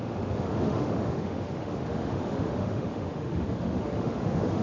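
Rain falling steadily with a low rumble of thunder, swelling slightly louder toward the end.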